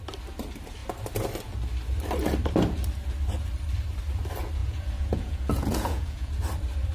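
Handling noise of wires and a loudspeaker being moved about on a workbench: scattered light knocks and rustles, with one sharp click about three seconds in, over a steady low rumble.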